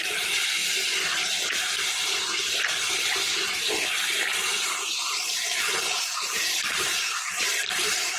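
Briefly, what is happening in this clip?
Kitchen tap running into a sink while someone washes their face, the water splashing.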